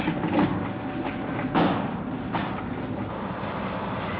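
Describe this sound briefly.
Dull knocks and shuffling.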